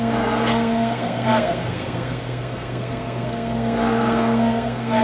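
Engine running, its note rising and falling in the same pattern about every three and a half seconds.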